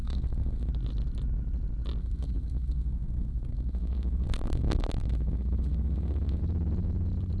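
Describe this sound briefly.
Steady low rumble of a car driving, road and engine noise heard from inside the cabin by a dashcam.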